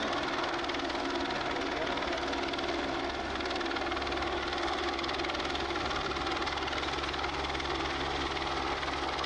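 Helicopter flying with a water bucket slung beneath it, its rotor and engine running steadily.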